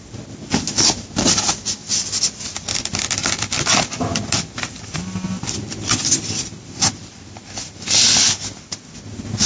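Handling clicks and knocks as an ASUS PadFone 2 phone is slotted into the back of its PadFone Station tablet dock, with a brief rustle of hands on the tablet near the end.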